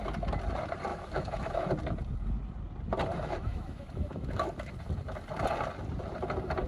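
Diesel engine of a 5-ton dump truck running steadily as its bed tips up to dump soil, with wind buffeting the microphone.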